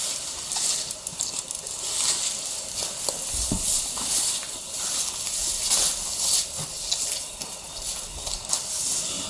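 Rustling of grass and ferns and footsteps through the undergrowth, a steady crackling hiss with a few dull low thumps.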